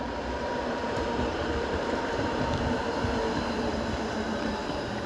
Sound effects > Vehicles
tram-samsung-5
vehicle, outside, tramway